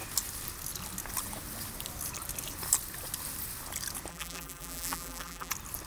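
Wet eating sounds of a man biting and tearing at a large piece of chicken curry by hand: scattered short wet smacking clicks over a steady low rumble.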